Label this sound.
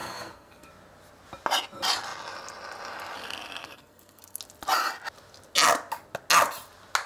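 knife chopping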